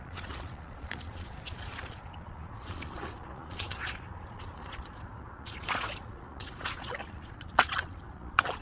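Aigle rubber boots squelching in mud. The wet squelches come irregularly, and the sharpest few fall in the second half.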